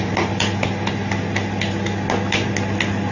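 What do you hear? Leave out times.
Hands slapping and patting a ball of soft paratha dough between the palms.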